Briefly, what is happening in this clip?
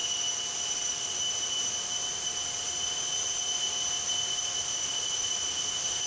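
Price Induction DGEN 380 geared turbofan running: a steady high-pitched whine made of several tones over a rushing noise.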